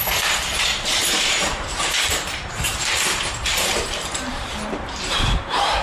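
Irregular knocks, clicks and clatter of handling in a workshop, with a louder dull thump about five and a half seconds in.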